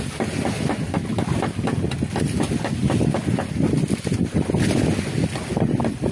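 Wind on the microphone and sea water against the hull of a wooden outrigger fishing boat at sea, with a steady run of short knocks a few times a second.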